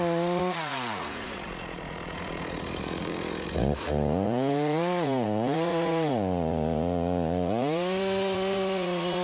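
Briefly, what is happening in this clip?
Chainsaw running at high revs, its engine note rising and sagging again and again as it is worked through wood.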